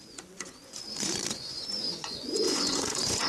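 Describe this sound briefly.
Caged zebra finches calling faintly: about half a dozen short calls spread out.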